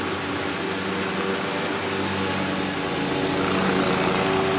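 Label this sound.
riding mower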